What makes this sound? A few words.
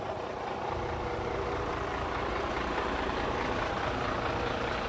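truck engine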